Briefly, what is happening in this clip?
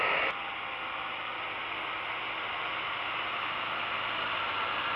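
John Deere 7530 tractor's six-cylinder diesel running steadily under load as it pulls a Gaspardo Aliante seed drill, heard as a hissy mechanical drone.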